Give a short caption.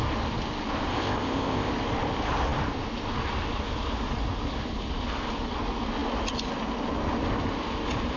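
Wind rushing over a GoPro microphone while riding a Carrera Hellcat mountain bike.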